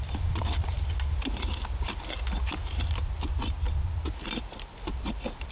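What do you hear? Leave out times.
Digging out a Dakota fire pit with a hand tool.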